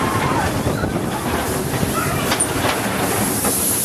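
Mine-train roller coaster cars rumbling and clattering steadily along their steel track, heard from a rider's seat.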